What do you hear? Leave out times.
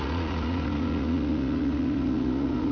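Four-stroke single-cylinder dirt bike engine running under way on a gravel track.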